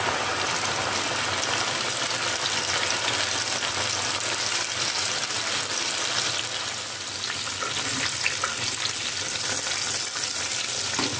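Flour-coated chicken wings deep-frying in hot oil in a pan: a steady sizzle of oil bubbling hard around the freshly added pieces.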